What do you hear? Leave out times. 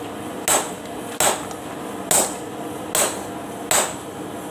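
Hammer blows on steel, forging a used bearing race into a golok blade.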